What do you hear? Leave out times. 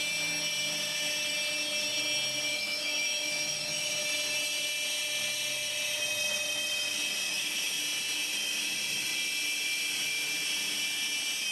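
Laguna Swift CNC router cutting a logo into 1/2-inch plywood: a steady, high spindle whine with the bit chewing through the wood. Lower tones underneath rise and fall in pitch as the machine works.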